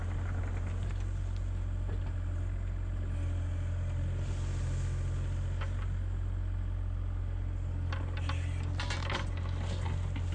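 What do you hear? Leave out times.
Kubota mini excavator's diesel engine running steadily while it digs, with scattered clicks and knocks from the bucket scraping through soil and stones.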